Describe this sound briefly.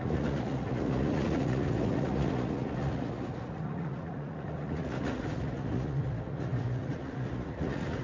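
Inside a moving city bus: a steady engine hum and road noise, with tones that shift in pitch a few times as the bus changes speed.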